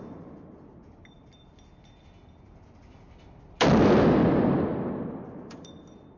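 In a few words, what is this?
pistol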